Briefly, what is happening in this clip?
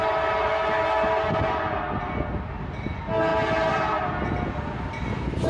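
Diesel freight locomotive's five-chime Nathan K5LA horn, sounding a series of long blasts with short gaps between them as the train approaches and passes. Under it runs the rumble and wheel clatter of the train on the rails.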